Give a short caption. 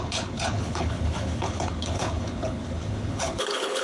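Light metallic clicks and taps of a small screw and thin stainless sheet-metal parts being handled and fitted together by gloved hands, over a steady low hum.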